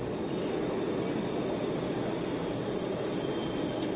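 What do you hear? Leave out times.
ATR 42 turboprop engine and propeller droning steadily, heard from inside the cabin as the aircraft taxis after landing.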